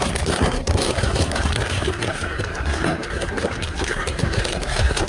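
Kaabo Mantis electric scooter on hybrid tyres riding a rough dirt track: a steady low rumble of wind and tyre noise with frequent rattles and knocks as it runs over the bumps.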